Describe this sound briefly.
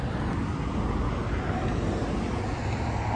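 Steady outdoor traffic and road noise.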